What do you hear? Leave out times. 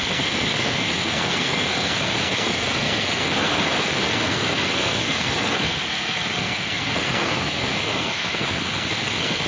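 Sawmill band saw running steadily, its blade cutting through balsa wood.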